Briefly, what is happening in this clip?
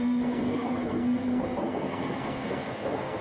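ScotRail Class 318 electric multiple unit running away along the platform.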